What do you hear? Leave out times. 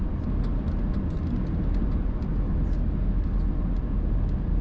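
Steady road and engine noise of a car driving, heard inside the cabin: a low, even rumble of tyres on wet pavement and the engine.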